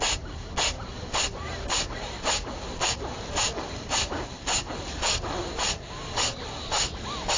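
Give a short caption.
Kapalbhati breathing through the left nostril.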